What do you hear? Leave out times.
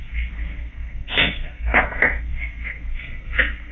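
Room sound through a security camera's microphone: a steady low hum under scattered light clicks and a few louder knocks.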